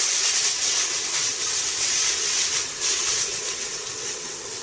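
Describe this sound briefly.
Pumpkin, onion and carrot cooking in a covered frying pan with a little water: a steady sizzle and hiss of frying and steam, with a fine crackle throughout.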